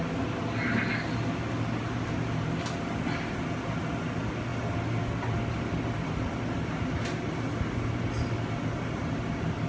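Steady hum and rumble inside a Seoul Metro Line 9 9000-series electric train car as it runs alongside the terminus platform, with a couple of faint clicks.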